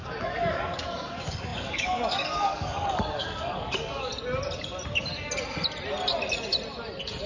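Indistinct voices of players talking across a large gym, with a basketball bouncing on the hardwood court a few times and short high sneaker squeaks, all with hall echo.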